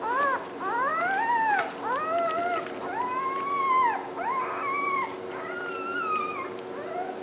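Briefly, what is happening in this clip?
Newborn English Mastiff puppies crying.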